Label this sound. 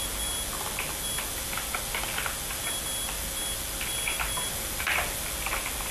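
keyboard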